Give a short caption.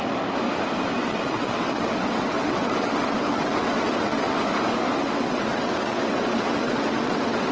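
Shinkansen high-speed train rushing through the station without stopping.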